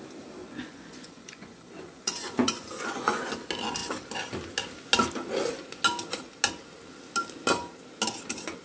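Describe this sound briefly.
A steel ladle stirs and scrapes sliced onions frying in oil in a pressure cooker, clinking often against the metal pot over a light sizzle.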